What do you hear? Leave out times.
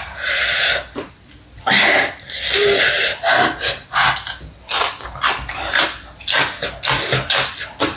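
A person's sharp breaths, hissed in and out through the mouth over and over, with small mouth clicks between: a reaction to the burn of very spicy food.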